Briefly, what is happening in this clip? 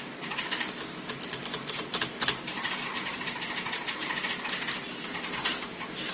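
Keys of an EGA Type CMK1 mechanical keyboard being typed on: a quick, irregular run of key clicks.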